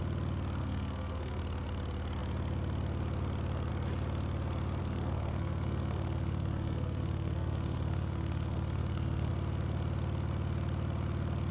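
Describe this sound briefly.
Harley-Davidson Sport Glide's Milwaukee-Eight V-twin under way.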